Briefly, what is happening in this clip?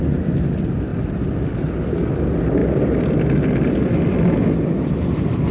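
Automatic tunnel car wash heard from inside the car.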